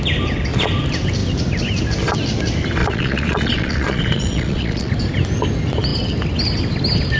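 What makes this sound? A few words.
knife chopping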